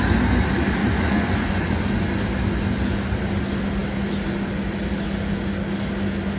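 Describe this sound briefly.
Trains running at a station platform.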